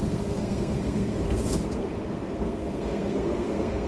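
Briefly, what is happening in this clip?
Helsinki city tram running along its rails, heard from inside the car: a steady low rumble.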